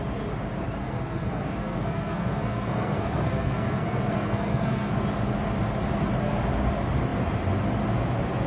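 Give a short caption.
MTR Island Line M-Train departing a station.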